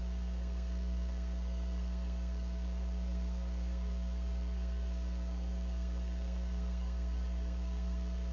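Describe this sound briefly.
Steady electrical mains hum: a low drone with a ladder of fainter overtones above it, unchanging throughout.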